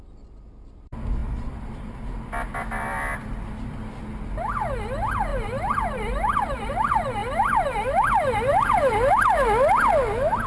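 Police car siren sounding in rapid up-and-down sweeps, about two a second, starting about four seconds in, over the low rumble of a car driving in traffic.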